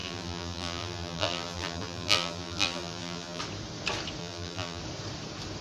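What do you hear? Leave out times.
Spatula scraping and clacking against a wok while stir-frying a large batch of instant noodles with vegetables: irregular clicks and scrapes over a steady hiss.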